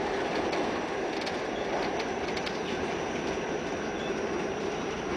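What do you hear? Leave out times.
Pullman Standard R46 subway car running through a tunnel, heard from inside the car: a loud, steady rumble of wheels on rail with scattered clicks and a faint high whine.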